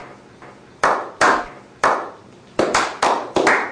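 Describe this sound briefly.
A series of about ten sharp, clap-like hits, each dying away quickly.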